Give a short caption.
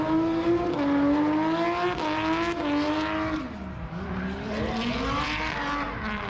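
A car's engine worked hard on a race track, its note climbing and dropping again and again as the throttle is pressed and lifted.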